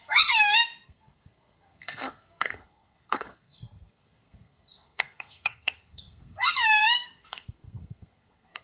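Indian ringneck parrot giving two loud, drawn-out calls, the first about half a second in and the second about six and a half seconds in. Short clicks and brief chirps come between them.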